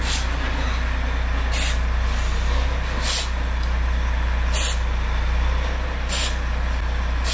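Aerosol contact cleaner sprayed through a Scania DC13 diesel injector nozzle in short hissing bursts, about six of them roughly every second and a half, to test the nozzle's spray holes for blockage. A steady low drone runs underneath and is the loudest sound.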